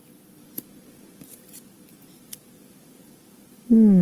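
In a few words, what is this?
trading cards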